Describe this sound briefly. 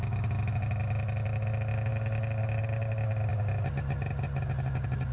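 Snowmobile engine running close by, a loud steady drone.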